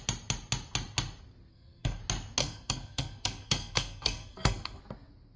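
Gentle hammer taps on the oil delivery sleeve of a 1955 Oldsmobile Hydra-Matic transmission, driving it down through a ring compressor clamped over its sealing rings. The taps come quickly, about four or five a second, in two runs with a short pause about one and a half seconds in.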